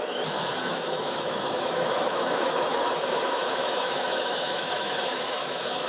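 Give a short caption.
DeWalt abrasive chop saw with its wheel grinding through metal stock in one long steady cut.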